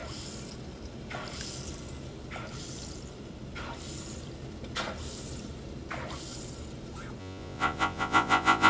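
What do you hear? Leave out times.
Aquarium air stone bubbling in a small tank of water.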